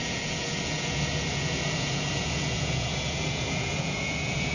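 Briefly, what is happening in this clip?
Airbus A319's twin IAE V2500 turbofan engines running at low thrust with a steady whine as the jet moves on the runway.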